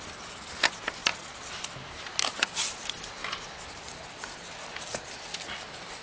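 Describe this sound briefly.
Scratching and rubbing on paper as marks are drawn by hand.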